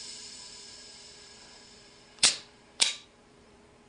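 Nova N3 Hellion mechanical paintball marker firing on compressed air: two sharp shots about half a second apart, a little past halfway. A faint high hiss fades out over the first couple of seconds.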